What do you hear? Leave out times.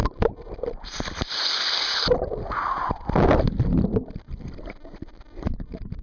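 Pool water heard through a submerged waterproof camcorder's microphone: muffled, uneven low sloshing and knocking of the water.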